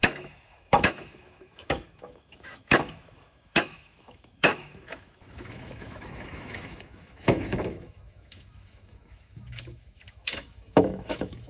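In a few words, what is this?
chopping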